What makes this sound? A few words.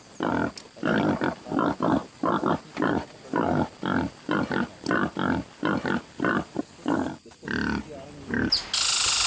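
wild boar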